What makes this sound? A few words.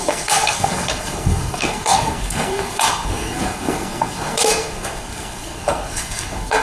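hand slaps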